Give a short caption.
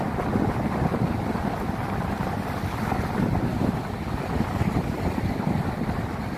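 Sea waves breaking and washing up a shallow sandy beach, a steady rushing surf, with wind buffeting the microphone.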